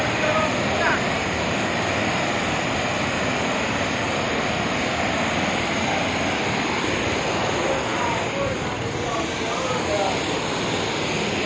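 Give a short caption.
Muddy floodwater rushing in a torrent and pouring over a washed-out road edge: a loud, steady rush of water.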